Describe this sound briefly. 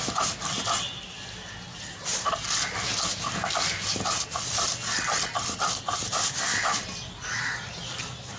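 Stone roller rasping back and forth across a flat grinding stone (shil-pata), grinding ginger, garlic and cumin into paste in quick repeated strokes.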